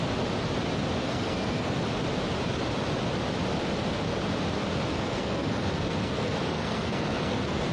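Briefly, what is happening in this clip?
Large waterfall and rapids: a steady, loud rush of falling water.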